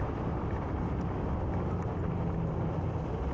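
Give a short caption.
Motorcycle engine running steadily at cruising speed, with wind and road noise on an on-board microphone.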